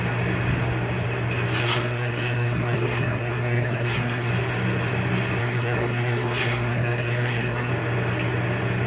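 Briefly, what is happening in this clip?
A steady mechanical hum with a low droning tone and a hiss over it, unchanging throughout, with a few faint clicks.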